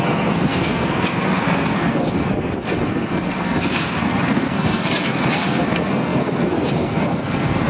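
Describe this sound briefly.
Vehicle travelling at highway speed: a steady engine hum under a loud, even rush of wind and road noise.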